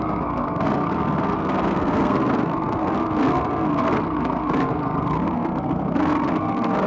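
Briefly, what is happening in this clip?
1992 Suzuki RMX250 two-stroke dirt bike engine running on a rough grassy trail, its revs rising and falling again and again with the throttle. A few short knocks come from bumps along the way.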